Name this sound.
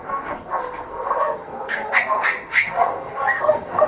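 dog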